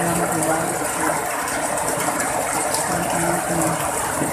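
Steady rushing of water in a flood: rain falling on standing floodwater and a wall drain pipe gushing into it.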